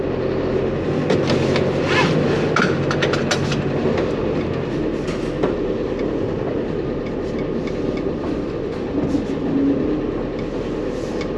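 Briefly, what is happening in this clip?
A door shuts with a couple of knocks.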